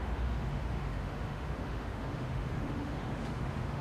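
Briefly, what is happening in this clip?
Diamond DA42 Twin Star's two diesel piston engines and propellers at takeoff power, a steady distant low drone during the takeoff roll.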